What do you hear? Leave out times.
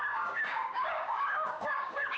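Many caged small-breed dogs, Yorkshire terriers among them, barking and yapping at once. It is a loud, unbroken chorus of overlapping high yaps.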